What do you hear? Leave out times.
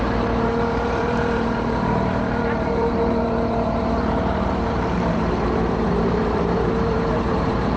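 Heavy construction machinery engines running, an excavator among them.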